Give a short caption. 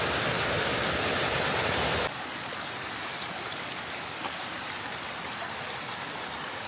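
A small forest brook rushing and splashing over a little cascade, a steady water noise.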